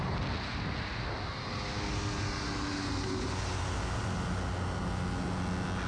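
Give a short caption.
Kawasaki Ninja 300 parallel-twin engine running hard at track speed, heard under heavy wind noise on a bike-mounted camera.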